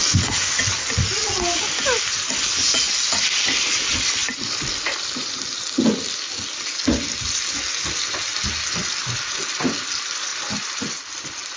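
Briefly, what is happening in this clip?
Fish pieces and potatoes frying in spiced oil in a steel kadai, sizzling, while a spatula stirs them with many short scrapes and knocks against the pan.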